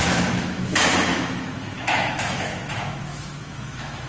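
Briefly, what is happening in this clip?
Four sudden thuds, each trailing off in a brief rush of noise.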